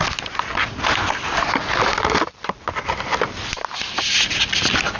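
Toy car packaging being handled and worked open: irregular clicks, scrapes and crinkling of card and plastic, with a couple of brief lulls.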